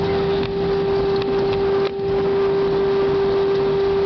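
Jet airliner cabin noise on the landing roll: a loud, steady roar of engines and rushing air with a strong steady hum, briefly cut off about two seconds in.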